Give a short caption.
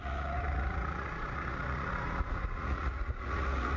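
Go-kart engine heard from on board the kart, its pitch rising and falling again and again as it revs out on the straights and drops for the corners, over a steady low rumble.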